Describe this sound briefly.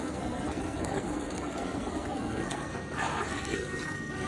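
A pot of chana daal with gourd boiling hard, a steady bubbling of thick liquid.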